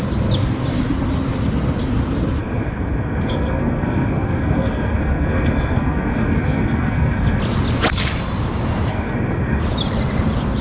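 Golf tee shot: a single sharp crack of the club head striking the teed ball, with a brief ring, about two-thirds of the way in, over steady low background noise.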